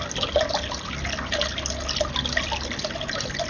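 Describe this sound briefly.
Aquarium water trickling and bubbling steadily, with many small drips and pops over a low hum.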